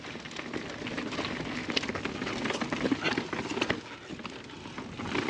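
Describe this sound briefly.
Mountain bike riding down a rocky dirt trail: tyres rolling and crunching over rocks and roots.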